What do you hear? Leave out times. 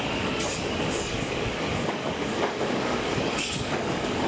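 Electric suburban train passing close by, a whine rising in pitch as it picks up speed over a growing rumble. Its wheels click repeatedly over rail joints.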